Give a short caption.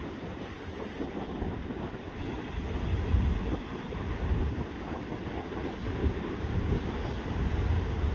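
Heavy, rough sea surf breaking and washing, stirred up ahead of Typhoon Hinnamnor.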